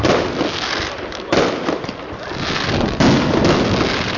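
Aerial firework shells bursting: three sharp bangs about a second and a half apart, each trailing off into a long echoing tail.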